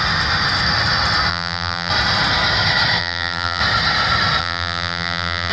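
HO scale Santa Fe FP45 model diesel locomotive hauling passenger cars along the track: a steady mechanical running sound with a low hum, with no breaks or knocks.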